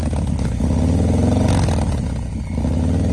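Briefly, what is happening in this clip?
2022 Harley-Davidson Street Bob's Milwaukee-Eight 114 V-twin, fitted with an S&S 475 cam and a Vance & Hines 2-into-1 Hi-Output Short exhaust, idling with a choppy beat.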